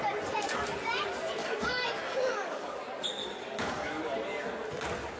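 Voices of spectators and players echoing in a gymnasium, with a basketball bouncing on the hardwood court several times, about once a second.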